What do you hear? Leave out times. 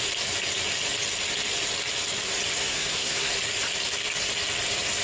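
T-bone steaks sizzling steadily on a hot ridged grill pan as butter melts on top of them, with a few light clicks of metal tongs and a spoon against the pan.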